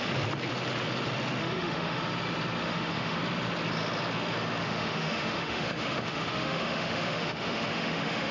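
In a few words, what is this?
tractor engine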